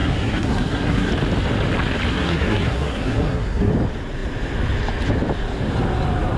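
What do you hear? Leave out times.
Wind buffeting the microphone over a steady rumble from a mountain bike rolling fast down a trail, with scattered knocks and rattles from the tyres and frame over rough ground.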